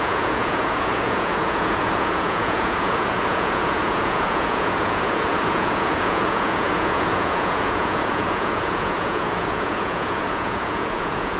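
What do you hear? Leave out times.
Mercedes-Benz car driving.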